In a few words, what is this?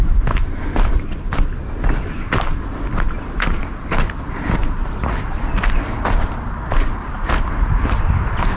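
footsteps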